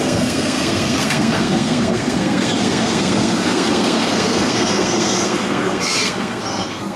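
Brisbane tram no. 341 running past at close range on steel rails, with a steady rumble, a faint high wheel squeal through the middle and a short sharp clack or two. The sound dies down toward the end as the tram slows.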